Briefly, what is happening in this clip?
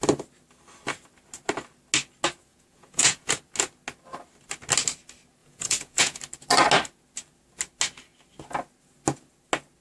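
Irregular clicks and rustles of insulated wires and crocodile-clip test leads being handled, a dozen or so short sharp clicks spread unevenly.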